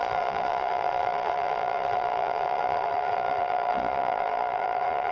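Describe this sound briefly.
Tinplate model train running steadily on its track, heard from on board: a constant whine from the electric motor and gearing over the rumble of wheels on the rails.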